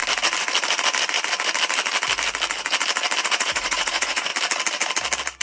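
Hand-pulled plastic food chopper spinning its blades through cabbage and onion, a fast, continuous whirring clatter that stops about five seconds in.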